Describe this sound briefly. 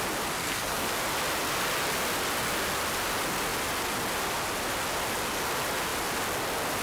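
Wind rushing over the onboard camera of an F-27 Evolution RC flying wing in flight: a loud, steady hiss with no distinct motor tone.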